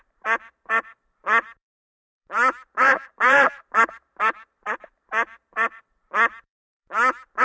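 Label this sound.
duck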